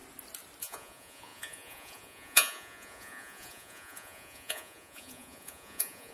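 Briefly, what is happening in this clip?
Steel ladle and spoon clinking against a stainless steel pot and plate as food is served: about ten sharp clinks, some ringing briefly.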